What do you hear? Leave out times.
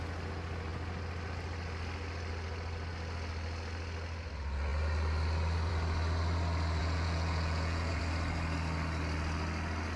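International Harvester 5088 tractor's turbocharged six-cylinder diesel engine running steadily under load while it pulls a five-bottom moldboard plow.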